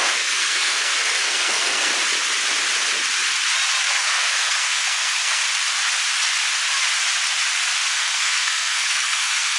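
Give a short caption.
Rushing water of a shallow, rocky mountain river tumbling over stones and small rapids.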